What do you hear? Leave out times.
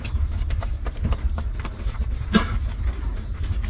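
Litter of newborn puppies suckling at their mother: a steady run of small wet clicking and smacking sounds, with a few short whimpers.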